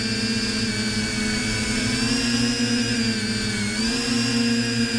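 Brushless motors and propellers of a TBS Discovery quadcopter running with a steady whine, picked up by the camera on board. The pitch dips briefly and recovers about four seconds in as the throttle changes.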